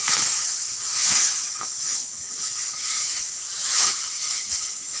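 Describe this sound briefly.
Dry cogon grass rustling and crackling in uneven swishes as it is pushed through, trampled and pulled by hand, over a faint steady high hiss.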